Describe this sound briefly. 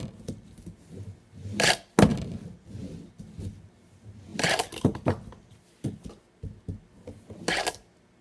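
Tech Deck fingerboard and plastic ramp pieces knocking and scraping on a wooden tabletop.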